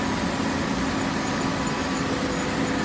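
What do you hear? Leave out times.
Automatic horizontal baling press for shredded paper and its feed system running: a steady machine hum with several droning tones that shift slightly in strength, and no sudden knocks.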